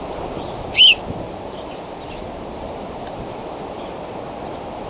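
Bald eagle giving one short, loud, high call that rises in pitch, about a second in, over a steady rushing background hiss. A few faint high chirps are scattered behind it.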